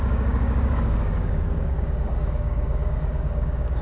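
Harley-Davidson Street Glide's V-twin engine running with a steady low exhaust pulse. Its sound changes about a second in as the bike moves off through the lot.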